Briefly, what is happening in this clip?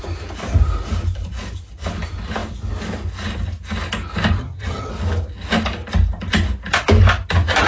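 Hand tools clicking and knocking on a Partner K650 cut-off saw as its side is taken apart with a long screwdriver extension: scattered taps and clicks.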